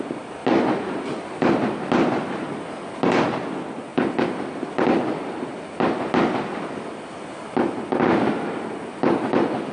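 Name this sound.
fireworks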